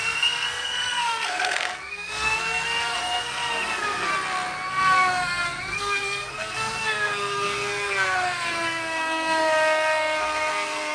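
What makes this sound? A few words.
router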